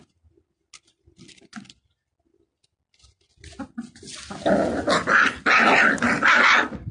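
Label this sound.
puppy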